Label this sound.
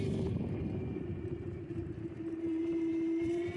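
go-kart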